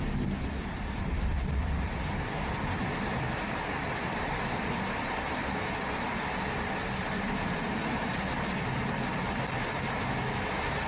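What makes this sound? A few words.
thunderstorm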